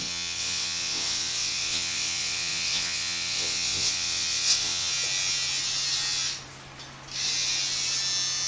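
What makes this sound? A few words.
electrical buzz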